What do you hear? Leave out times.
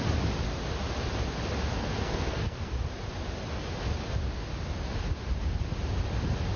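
Loud, steady rushing of a large volume of released water pouring down a concrete dam spillway, with a heavy low rumble.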